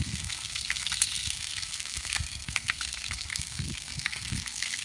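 Fish frying in hot oil in a pan: a steady sizzle with scattered pops and crackles, over a low uneven rumble.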